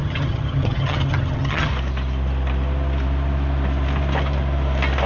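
Kubota excavator's diesel engine running steadily, with a few sharp cracks and knocks over it, the loudest about one and a half seconds in.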